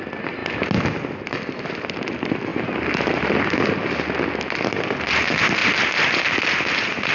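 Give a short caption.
Fireworks and firecrackers going off in many places at once: a dense, unbroken crackle of overlapping bangs and pops that swells louder several times.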